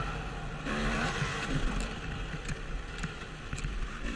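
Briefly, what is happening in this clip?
Dirt bike engine revving hard and easing off again and again as it is ridden around a motocross track, its pitch climbing and dropping through the gears.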